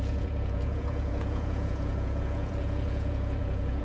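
Fishing boat's engine running steadily: a continuous low rumble with a steady hum above it.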